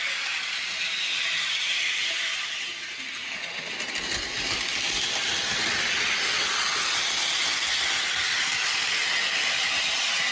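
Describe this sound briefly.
HO-scale model train locomotive running on its track.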